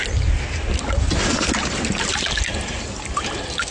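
Pond water sloshing and dripping as a drowned beaver is pulled through muddy shallows, with scattered small splashes and drips.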